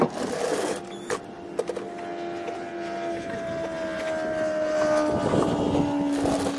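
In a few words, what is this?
metal clanks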